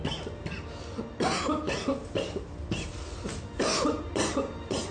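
A man coughing repeatedly: about eight or nine coughs in two bouts, starting about one and a half seconds in.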